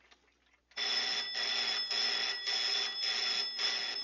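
Electric telephone bell ringing loudly and continuously from about a second in, with short breaks roughly every half second.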